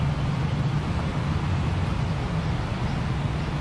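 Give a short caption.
Steady, loud rushing noise with a low hum underneath, even and unchanging throughout.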